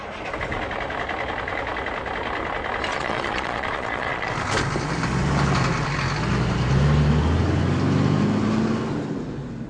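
Heavy dump truck engine starting and running, its pitch wavering and growing louder as the loaded truck pulls away, then fading out near the end.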